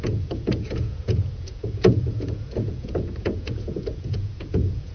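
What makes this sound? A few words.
boat hull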